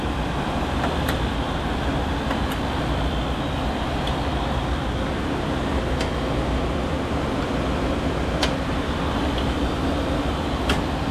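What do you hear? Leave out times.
Steady low rumble, with about ten faint sharp clicks scattered through it as plastic wiring-harness plugs are pressed back onto a Trane Symbio 700 controller board.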